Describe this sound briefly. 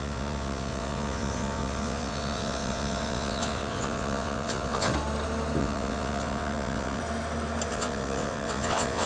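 Forestry forwarder's diesel engine running steadily while its hydraulic crane loads logs.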